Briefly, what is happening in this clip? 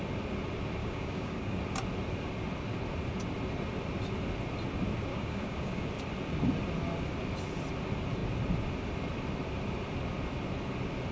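Steady flight-deck noise of a Boeing 767-300ER taxiing with its engines near idle, together with the hum of the cabin air and fans.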